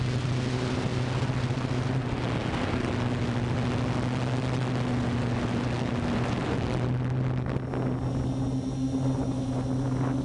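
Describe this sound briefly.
Multirotor drone's electric motors and propellers humming steadily at an even pitch, picked up by the camera on board, with wind hiss over the microphone.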